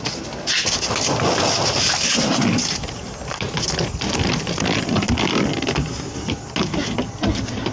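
Handling noise from a phone held close: rustling and rubbing as its microphone brushes against hair and clothing, with many irregular knocks.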